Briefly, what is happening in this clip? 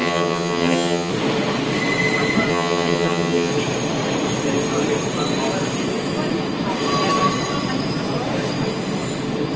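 R142 subway car running through a tunnel, heard from inside the car: a steady rumble of wheels and running gear, with thin, high wheel squeals that come and go over it.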